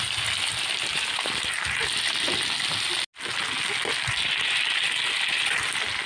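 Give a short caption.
Chopped frog meat and peppers frying in a black wok, a steady sizzle with a few light clicks.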